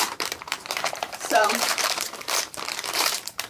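Plastic snack bag of mini chocolate chip cookies crinkling as it is handled and pulled open, a dense run of quick, irregular crackles and rustles.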